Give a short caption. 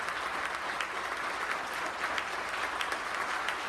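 Congregation applauding steadily, many hands clapping without a break.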